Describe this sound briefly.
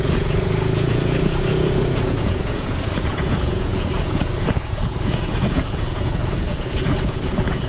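Motorcycle engine running as the bike rides over a rough dirt track, with wind noise on the camera microphone and scattered knocks from the jolts. The engine note holds steady through most of it.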